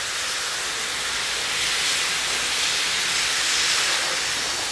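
Steam locomotive letting off steam: a steady hiss that swells a little in the middle and eases off again.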